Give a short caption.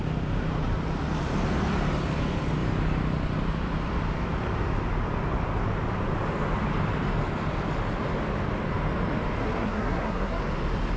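Steady city traffic and road noise heard from a moving motorcycle: engine and road hum with a heavy low rumble, and other vehicles passing, at an even loudness.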